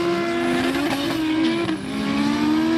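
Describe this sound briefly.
Audi 80 quattro drag car accelerating flat out down the strip. The engine note climbs and drops back at each upshift, about five shifts in all, on a run the owner calls a 'baaaad clutch'.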